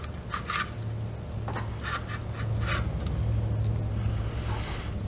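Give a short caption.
Motorcycle fuel pump parts being handled and fitted together on a metal bench: scattered sharp clicks and taps of plastic and metal pieces.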